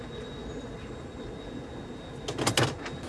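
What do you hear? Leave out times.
Steady hum inside a car with a faint high whine.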